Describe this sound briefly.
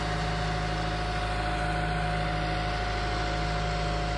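A 120 excavator's diesel engine running steadily under load, with a steady whine over it, as the machine lifts and swings a heavy roof truss.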